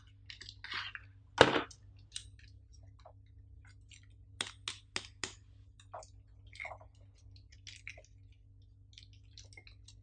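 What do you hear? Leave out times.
Unboxing handling noise: paper and plastic packing rustling and crinkling, with irregular clicks and taps as a small cardboard box is handled, opened and set on the table, over a faint steady low hum.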